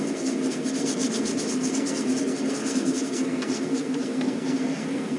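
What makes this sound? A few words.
paintbrush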